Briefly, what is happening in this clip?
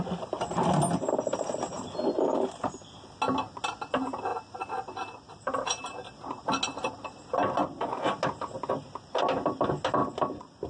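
Hand tools and metal parts clinking and knocking irregularly, many short sharp taps and clatters, during hands-on work on a diesel pickup's fuel system.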